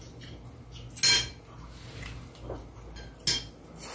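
Cutlery clinking against dishes while eating: one sharp clink about a second in and a softer one near the end.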